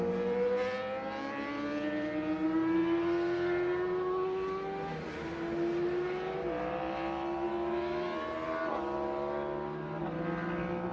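Car engine running hard on a race circuit. Its note climbs steadily for about six seconds, then dips briefly and climbs again a few times.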